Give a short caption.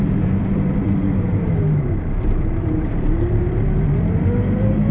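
Backhoe loader's diesel engine running, heard from inside the cab as the operator moves a loaded front bucket of dirt.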